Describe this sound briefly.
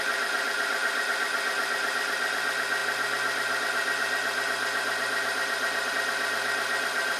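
Oil film strength test machine running under a weighted load: its electric motor turns the steel test ring against the sample lubricated with Total Quartz Ineo First 0W-30 engine oil, giving a loud, steady, high rubbing whine.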